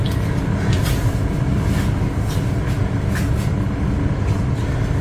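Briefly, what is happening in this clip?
Steady low hum of a running kitchen appliance, with scattered light clicks and taps from handling frozen broccoli and cheese at the air fryer.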